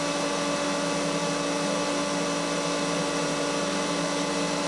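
Water tunnel's pump and motor running steadily: a constant machine hum with several fixed tones over an even rushing noise.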